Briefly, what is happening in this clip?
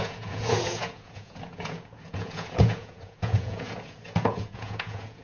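Handling noise as things are put away: scattered light knocks and taps.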